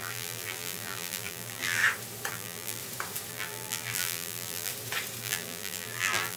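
A spatula stirs and scrapes a thick onion, tomato and coconut paste frying in oil in a non-stick pan, over a low sizzle. A few louder scrapes come about two seconds apart.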